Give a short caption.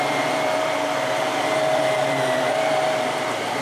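Hoover bagless upright vacuum cleaner running steadily on shag carpet, its motor whine holding a constant pitch while the brush roll spins.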